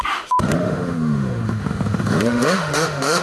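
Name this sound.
air horn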